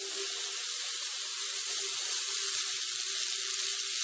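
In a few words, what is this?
corona discharge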